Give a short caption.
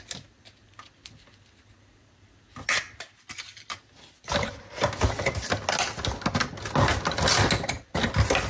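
Close-up handling of a cardboard advent calendar and paper earring cards: dense runs of quick clicks, taps and rustling, broken by short quiet pauses.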